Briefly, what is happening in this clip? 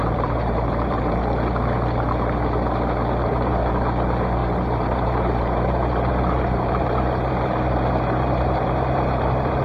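Outboard motor of a Shadow Cast 16 skiff running steadily at high speed, with wind and water rushing past the hull.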